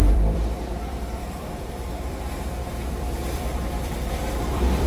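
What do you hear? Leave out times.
Ferry's diesel engines running with a steady low drone.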